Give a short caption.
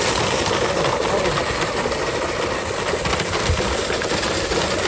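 Radio-controlled model truck's motor and gears whining steadily while it pulls a loaded trailer over dirt, growing gradually fainter as it drives away.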